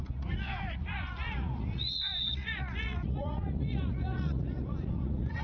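Several voices calling and talking at once over wind rumbling on the microphone, with a short, steady whistle blast about two seconds in.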